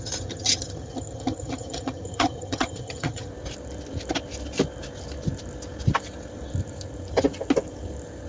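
Handling noise from fitting the plastic parts of a portable Bluetooth speaker back together: scattered clicks, taps and knocks of the housing, end cap and woofer driver, the loudest knock about two and a half seconds in. A faint steady hum runs underneath.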